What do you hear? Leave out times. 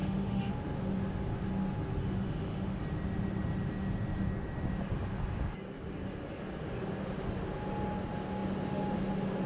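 Metro Trains Melbourne Comeng electric multiple unit pulling slowly into the platform.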